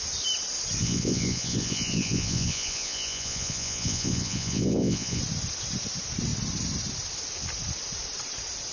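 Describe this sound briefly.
Steady high-pitched drone of insects, with faint bird chirps and a few sharp clicks.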